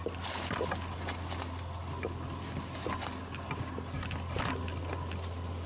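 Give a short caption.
Steady high-pitched chorus of crickets and other insects, with a few sharp clicks scattered through it.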